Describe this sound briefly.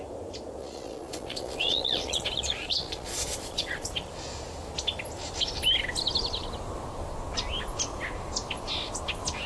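Woodland birds calling, many short chirps and trills overlapping throughout, over a steady soft background noise.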